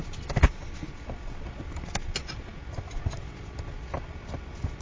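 Computer keyboard and mouse clicks: a scatter of irregular clicks and taps as a label is typed into a dialog box, with one louder click just over half a second in.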